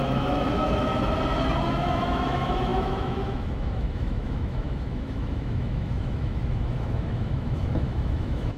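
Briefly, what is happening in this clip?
Washington Metro train running: a loud rumble with clacks and knocks from the wheels for about half the time.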